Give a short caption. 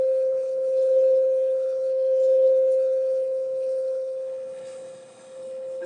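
Crystal singing bowls played with a mallet.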